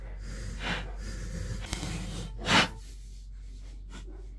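Two soft rasping strokes about a second apart as the plastic Sphero 2 shell is cut and handled in the vise. About three seconds in there is a short, loud, breathy rush.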